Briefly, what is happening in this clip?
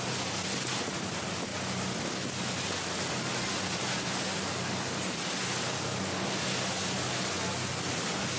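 Motorboat under way at steady speed: a constant low engine hum under the rush of water along the hull, with wind buffeting the microphone.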